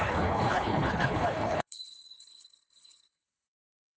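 Crowd noise and voices cut off abruptly about two seconds in. A bright bell-like ding follows, with a few quick repeated chimes that fade out over about a second and a half: a logo sting.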